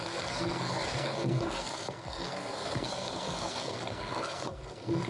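Bottle gourd chunks being stirred through hot masala in a pan with a wooden spoon: a steady sizzle with the wet, sliding rustle of the vegetable pieces and light knocks of the spoon against the pan, easing off briefly twice between strokes.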